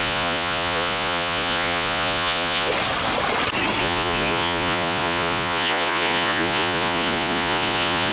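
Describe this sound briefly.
Shallow stream running over rocks.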